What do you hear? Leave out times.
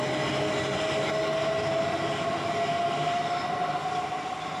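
Southeastern Class 375 Electrostar electric multiple unit accelerating away from the platform, its traction motors whining and rising steadily in pitch while the train's running noise fades as it leaves.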